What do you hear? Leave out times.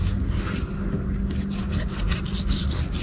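Fillet knife cutting a fillet off a flounder's backbone: faint scraping and small ticks as the blade runs along the bones.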